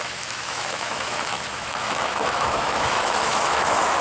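Tyres of a 1990 Chevrolet Lumina crunching over loose gravel, a crackling noise with small stone clicks that grows steadily louder as the car comes closer.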